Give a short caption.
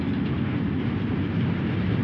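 Container flat wagons of an intermodal freight train rolling past close by: a loud, steady rumble of steel wheels on the rails.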